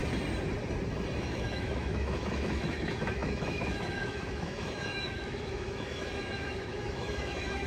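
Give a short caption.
Freight train of tank cars rolling steadily past a grade crossing: loud, continuous wheel-on-rail noise with a steady high-pitched squeal from the wheels.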